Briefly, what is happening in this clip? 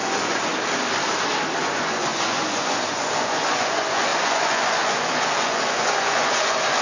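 A pack of dirt-track race cars running laps, several engines at once with their pitches rising and falling as the drivers get on and off the throttle through the turns.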